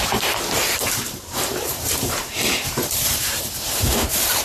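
Soft, irregular rustling and scuffing of puppies moving about in fresh straw bedding, with fur brushing close by.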